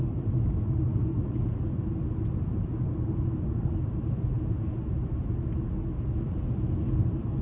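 Steady low rumble of a car driving at motorway speed, heard from inside the cabin: engine and tyre road noise.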